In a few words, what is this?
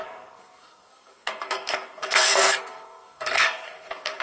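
power drill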